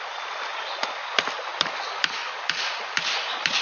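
Hammer striking a steel chisel held on a geode to split it down the middle: a steady run of sharp metal clinks, about two a second, starting about a second in.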